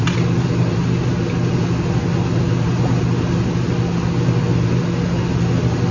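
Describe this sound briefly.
A steady low hum in the room, with a few faint short clicks now and then.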